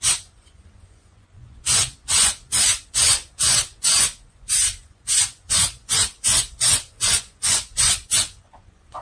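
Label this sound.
aerosol spray can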